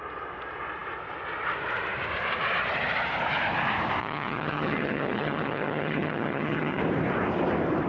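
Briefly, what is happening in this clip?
Aermacchi MB-339 jet trainers of an aerobatic team flying past in a formation break.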